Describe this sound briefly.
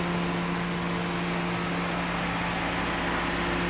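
2014 Ford Escape's 2.0-litre EcoBoost turbocharged four-cylinder engine idling with a steady, even hum.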